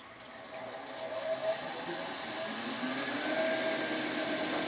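Wood lathe motor running up to speed and then running steadily, spinning a wooden tool handle onto a 3/16-inch drill bit held in the tailstock chuck as the bit bores a pilot hole into the handle's end. The sound grows louder over the first few seconds, then holds steady with a high whine.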